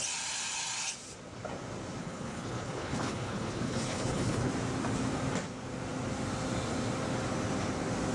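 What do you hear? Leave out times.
Kitamura Mycenter automatic pallet changer shuttling its two pallets, with a steady mechanical hum.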